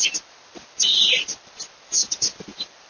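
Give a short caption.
Chalk scraping on a blackboard: a few short, faint scratching strokes as a box is drawn.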